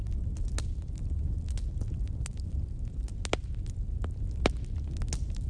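Wood fire crackling: irregular sharp pops and snaps over a steady low rumble, with two louder pops a little past the middle.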